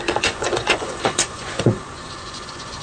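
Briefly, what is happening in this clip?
Light plastic clicks and taps of marker pens being handled: one put down, another picked up and uncapped. There are about ten sharp, irregular clicks.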